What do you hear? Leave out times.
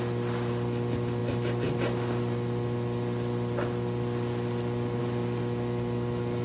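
Steady electrical mains hum throughout.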